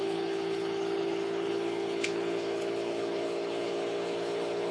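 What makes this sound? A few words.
air compressor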